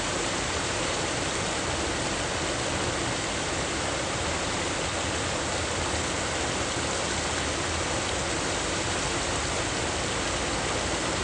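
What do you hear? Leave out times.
River water pouring over a small weir: a steady, even rush.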